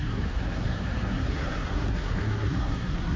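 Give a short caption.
Highway traffic passing steadily, a constant rush of tyres and engines.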